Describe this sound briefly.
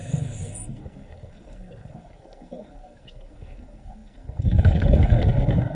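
A scuba diver's regulator heard underwater.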